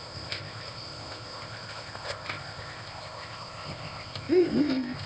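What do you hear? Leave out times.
Steady high chirring of crickets.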